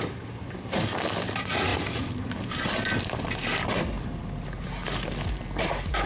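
Dry, loose soil pouring and crumbling into a trench over buried PVC pipes in several rushes about a second apart, as the trench is backfilled.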